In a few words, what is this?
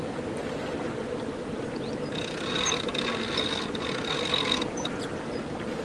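fishing reel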